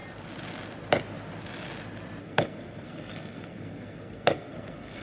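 Fireworks bursting overhead: three sharp bangs about a second and a half to two seconds apart, over steady background noise.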